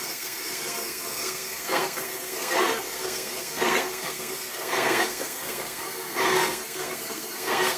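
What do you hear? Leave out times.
Donmet 132A micro gas welding torch flame hissing steadily on a steel heating pipe.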